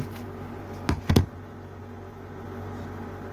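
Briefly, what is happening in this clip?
Eating by hand: fingers squishing and mixing rice with pomfret in balado sauce on a plate, with small soft clicks and ticks, over a steady low hum.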